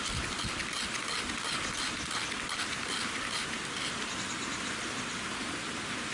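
Knife blade scraping birch bark in quick, irregular strokes to raise fine shavings for fire-lighting tinder. The strokes come thick for the first three seconds or so, then thin out.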